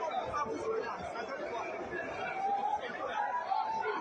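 Several people's voices chattering and calling out at the side of a football pitch.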